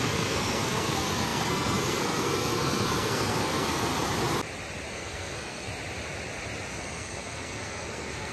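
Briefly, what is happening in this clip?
Waterfall's water rushing steadily, heard across several spliced clips.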